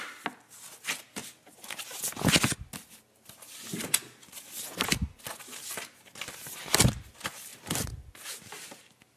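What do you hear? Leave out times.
Paper sticker sheets handled by hand: irregular rustling and crinkling as the sheets are shuffled and laid out and stickers are picked at and peeled off. A few thumps come among the rustles.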